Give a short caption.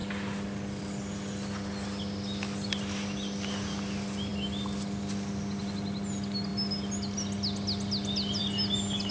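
A steady low hum made of several even tones that never changes.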